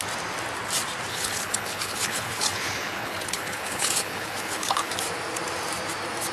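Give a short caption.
A knife blade cutting through a piece of cardboard in short, irregular strokes, scratching and clicking as it works through the board.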